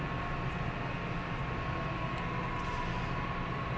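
Steady low mechanical hum of indoor store background noise, with a faint thin whine held over it.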